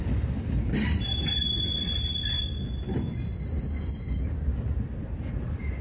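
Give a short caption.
Freight train flatcars rolling steadily past with a continuous low rumble of steel wheels on rail. Several brief high-pitched wheel squeals ring out over it.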